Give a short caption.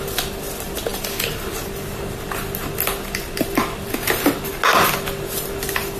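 Hands handling cardboard soap boxes: scattered light taps and rustles.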